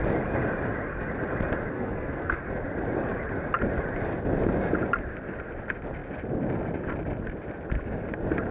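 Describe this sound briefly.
A snowboard sliding and scraping over chopped-up, tracked snow at speed, with wind rushing over the camera's microphone, and a few brief sharp ticks.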